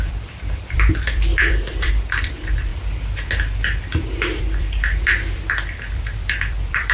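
Paint being mixed in a cup: faint, irregular clicks and taps of the stirrer against the container, over a low steady hum.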